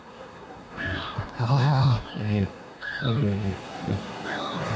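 A low, gruff gibberish voice grunting and mumbling, dubbed as the crab's own voice, with several short high chirps that fall in pitch laid over it. It starts about a second in.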